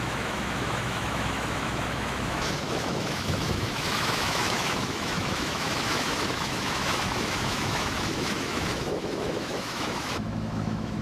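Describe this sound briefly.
Sailboat's Vetus M3.29 three-cylinder inboard diesel running steadily under way.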